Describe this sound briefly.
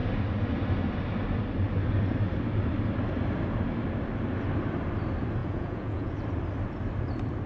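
Boeing 747-400ER's four General Electric CF6-80C2 engines at takeoff power as the jet climbs out and passes overhead.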